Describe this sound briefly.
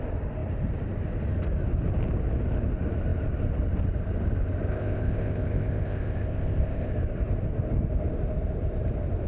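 Honda CB500X parallel-twin motorcycle engine running steadily at freeway speed, under heavy wind noise on the action-camera microphone.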